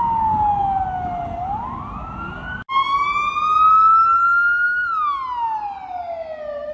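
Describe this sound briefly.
Romanian ambulance siren wailing.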